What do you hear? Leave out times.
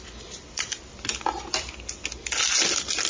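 Foil wrapper of a Pokémon booster pack being torn open and crinkled.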